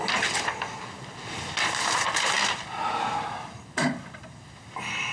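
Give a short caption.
Sheets of paper rustling and shuffling as they are handled, in a run of short crackles.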